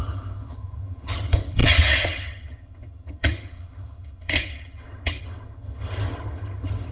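Sharp snaps and clicks from a glue-pull dent puller working a glue tab on a motorcycle's steel fuel tank. The loudest crack comes about two seconds in, followed by a few lighter clicks, as the tab is pulled and comes away from the paint.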